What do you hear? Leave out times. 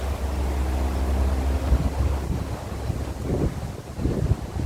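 Strong wind buffeting the microphone.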